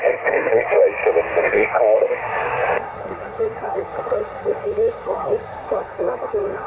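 Single-sideband voice received on the 40-metre amateur band, coming from a Yaesu portable HF transceiver's small speaker: thin, narrow-band speech with no clear words. A band of hiss joins it about two and a half seconds in.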